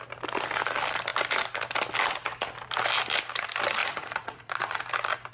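Clear plastic blister packaging crinkling and crackling in a dense, irregular run of sharp clicks as an action figure is handled and pulled out of it.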